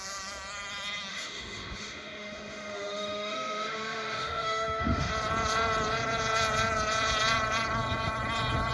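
Engine of a Bonzi Sports Skater RC racing boat running at speed, a high steady whine that wavers a little in pitch and grows louder partway through. A brief gust of wind hits the microphone about four and a half seconds in.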